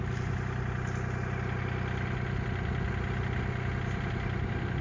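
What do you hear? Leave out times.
Compact tractor's engine idling steadily.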